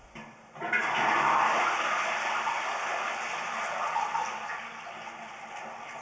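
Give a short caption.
A wall-hung toilet flushing.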